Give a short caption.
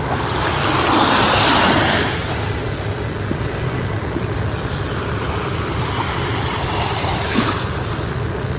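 Small waves lapping on a calm beach.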